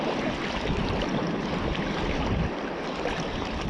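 Steady rushing of wind and sea waves, with uneven low gusts of wind buffeting the microphone.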